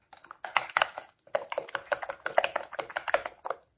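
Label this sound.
whisk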